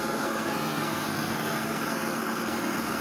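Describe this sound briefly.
Fiat 640 tractor's four-cylinder diesel engine running, heard from the driver's seat.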